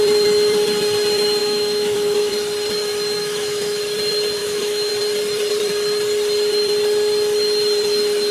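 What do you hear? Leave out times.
A machine running steadily with a constant humming tone.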